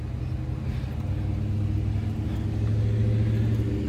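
A motor running with a steady low hum, a little louder about three seconds in.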